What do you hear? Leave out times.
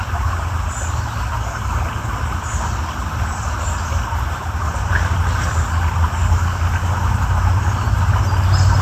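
Outdoor ambience: a steady low rumble under an even hiss.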